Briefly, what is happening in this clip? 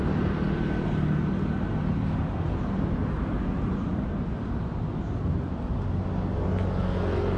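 City road traffic: vehicle engines running and passing without a break, their hum rising and falling as vehicles come and go.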